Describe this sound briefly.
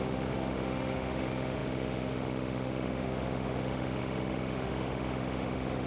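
Biplane's piston engine and propeller running steadily in cruising flight, an unchanging drone, under a steady rush of air over the wing-mounted microphone.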